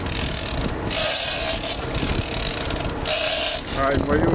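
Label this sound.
fishing reel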